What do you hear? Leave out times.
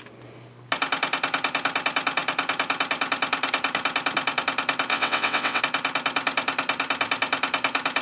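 Model steam engine running on compressed air instead of steam: a fast, even beat of exhaust puffs and clattering piston and crank.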